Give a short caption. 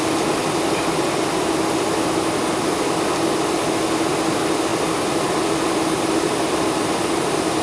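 Boeing 747 jet engines heard from inside the cabin, a steady whine with a broad rushing noise.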